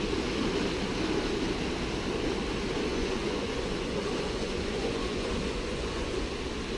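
Steady rush of running water from an indoor spring pool and creek flowing over rocks.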